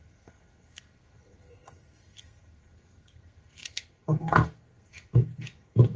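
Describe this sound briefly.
Kitchen knife slicing through okra pods held in the hand, a series of short crisp cuts.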